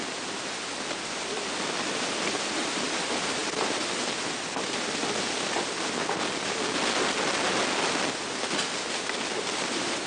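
Steady hiss of an old camcorder recording, with faint rustling and a few light knocks as children shuffle and move about.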